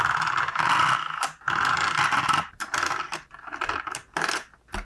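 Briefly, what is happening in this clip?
LEGO brick domino stacks sliding along a plastic rail into a clear LEGO cartridge: plastic-on-plastic scraping and rapid clicking and clattering.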